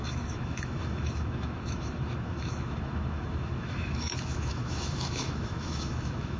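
Shaved ice crunching as it is chewed, in faint scattered crackles over a steady low hum. Once, about three and a half seconds in, a sharp ringing clink of the metal spoon against the glass bowl.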